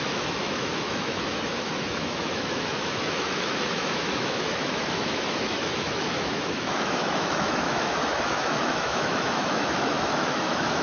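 Water rushing over the rocks of a shallow waterfall and rapids as a steady, even noise. About six and a half seconds in, the sound shifts abruptly to a brighter, slightly louder rush.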